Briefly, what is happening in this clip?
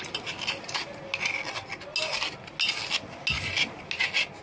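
A small knife blade scraping the wet surface of a block of edible stone in many short, quick strokes, shaving off the last of its gritty outer layer.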